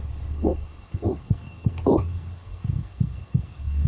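A few soft knocks as a perforated aluminium lid is handled and set over a pan on a gas stove, over a faint steady low hum. The loudest knock comes about halfway through.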